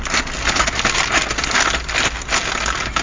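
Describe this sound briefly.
Plastic courier mailer bag crinkling and rustling irregularly as it is handled and pulled open.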